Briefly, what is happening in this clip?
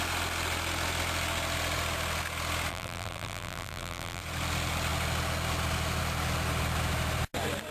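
A small tractor's engine running steadily as the tractor drives through mud.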